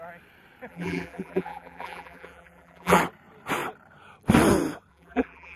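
A person sneezing loudly close to the microphone, a few sharp bursts with the loudest near the end, after a little soft murmuring at the start.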